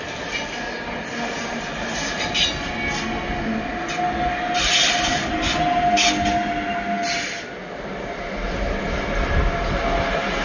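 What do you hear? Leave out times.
Train running through a station, a steady rumble and clatter.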